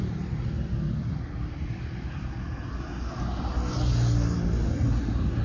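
Road traffic passing close by: steady engine and tyre noise, louder about four seconds in as a vehicle goes past.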